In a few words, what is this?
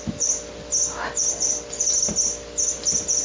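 chirping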